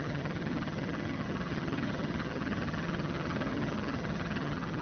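Helicopter rotor running steadily with a fast, even chop, fading out near the end.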